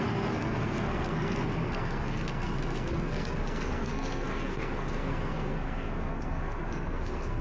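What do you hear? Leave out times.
Steady cabin noise inside a parked coach bus, an even running hum, with faint voices and a few small clicks.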